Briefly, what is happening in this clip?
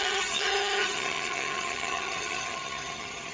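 Coach horns honking, several sounding together in long held blasts, with three short toots in between, over the steady running of buses passing by.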